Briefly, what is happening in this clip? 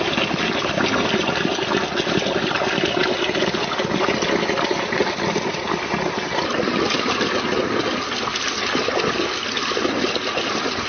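Running water trickling and splashing steadily.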